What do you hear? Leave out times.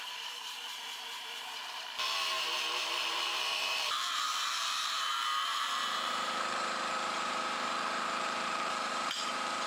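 Angle grinder with a stone-cutting disc grinding out recesses in the stone rim of a well, running with a steady high whine.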